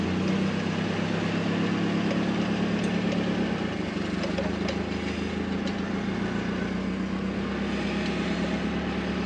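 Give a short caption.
A heavy engine idling steadily.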